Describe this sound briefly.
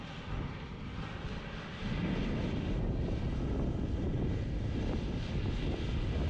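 Steady hum of a camera drone's motors and propellers, mixed with wind on the microphone.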